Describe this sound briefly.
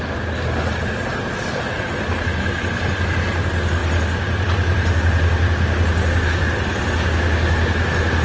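Diesel-hauled passenger train crossing a timber viaduct.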